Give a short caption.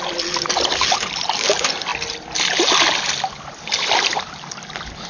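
Water splashing in irregular bursts as a hooked ladyfish thrashes at the surface and a hand reaches in to grab it.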